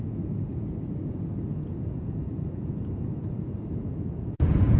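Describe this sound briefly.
Airbus A350 cabin noise heard at a window seat beside its Rolls-Royce Trent XWB engine: a steady, deep rumble of engine and airflow.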